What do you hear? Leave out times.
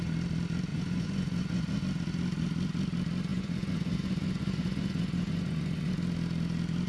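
A few faint clicks.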